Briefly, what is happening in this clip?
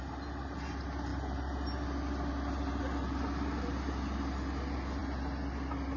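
Kobelco SK210LC hydraulic excavator's diesel engine idling steadily.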